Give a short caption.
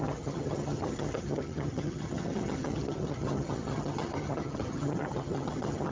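Steam-hauled train running at speed behind SR West Country Class locomotive 34027 Taw Valley, heard from the window of the coach just behind the tender. Wind buffets the microphone over the train's running noise.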